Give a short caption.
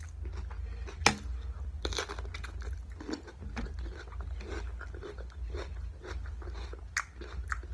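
A person chewing close to the microphone, eating white rice, sausage and raw cucumbers, with many short crisp crunches scattered between softer chewing.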